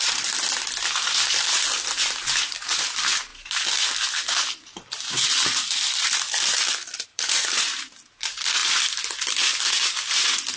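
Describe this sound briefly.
Small clear plastic bags of diamond-painting drills crinkling continuously as they are handled and shuffled through, with a few brief pauses.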